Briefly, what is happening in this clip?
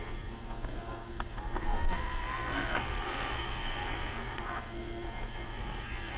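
Wind rushing over the camera microphone in paraglider flight, a steady noise with a faint whistling tone that glides up and down and a few light knocks.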